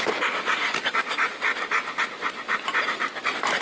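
A dog panting quickly in short, irregular breaths during rough play.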